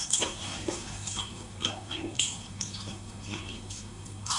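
Close-up chewing with small wet clicks, then a louder crisp crunch near the end as a piece of fresh cucumber is bitten.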